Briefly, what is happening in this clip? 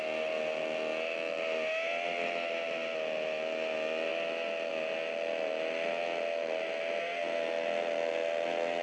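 Flex cordless hammer drill in hammer mode, on speed 2, boring into a concrete block with a new masonry bit.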